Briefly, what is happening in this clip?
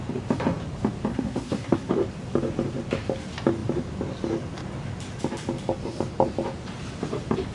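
Exam-room ambience: pencils scratching and tapping on paper in many short, irregular strokes, faint throughout.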